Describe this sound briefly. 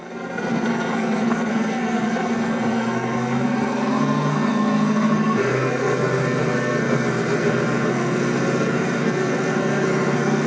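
Sampled Sherman tank engine sound from a Beier SFR-1-HL sound module, played through the RC model's speaker. It runs steadily.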